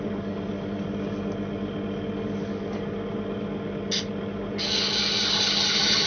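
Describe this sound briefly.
Homemade bench grinder powered by a washing-machine motor, humming steadily as it spins a grinding wheel and a wire brush wheel.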